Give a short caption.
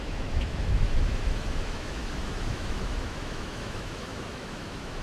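Summer wind blowing through forest trees, a steady rustling hiss.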